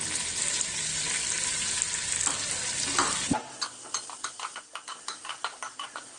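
Sliced onions sizzling steadily in hot oil in a metal pot. About three seconds in, the sizzle cuts off and gives way to quieter, rapid scrapes and taps of a spatula stirring the onions against the pot.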